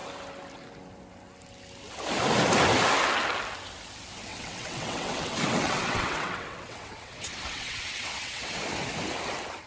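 Small waves washing up onto a pebble shore, surging in three swells and fading out near the end.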